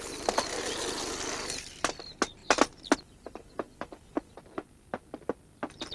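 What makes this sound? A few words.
roller skates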